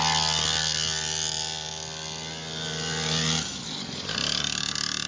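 Small engine of a child's mini dirt bike running at a steady speed, then the revs drop briefly about three and a half seconds in as the bike leans into a turn, picking up again with a fluttering beat.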